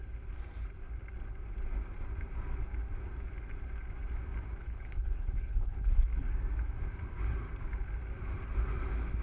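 Wind buffeting the microphone of a mountain bike's action camera as the bike rolls fast down a gravel trail, tyres crunching over loose stones, with a couple of sharp clicks from the bike a little past the middle.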